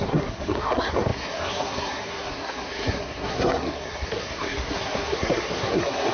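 Sea waves breaking and washing over a rocky shore, with wind rumbling on the microphone.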